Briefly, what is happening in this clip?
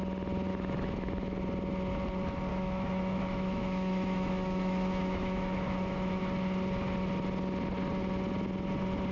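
Mirocopter SCH-2A coaxial ultralight helicopter in steady cruise flight: the engine runs at a constant note with a noisy rush underneath, with no change in power.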